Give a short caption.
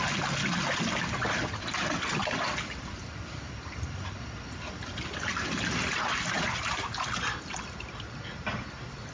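A French bulldog moving about in a shallow plastic kiddie pool, the water splashing and sloshing in bouts with many small splashes.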